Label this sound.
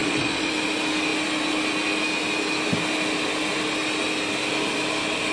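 robot vacuum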